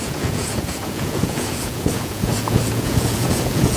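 Marker pen writing numbers on a whiteboard: a series of faint, short scratching strokes.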